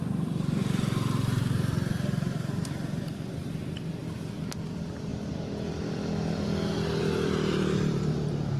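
Two motor vehicles pass one after another, the engine sound swelling and fading each time. The second has an engine note that falls as it goes by. A single sharp click comes about halfway.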